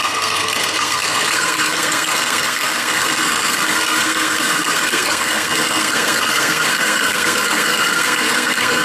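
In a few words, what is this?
drill press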